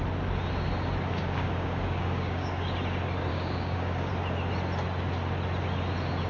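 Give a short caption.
Steady low engine drone with a constant hum: harbour ship engines, the tugs and the carrier's machinery, running evenly.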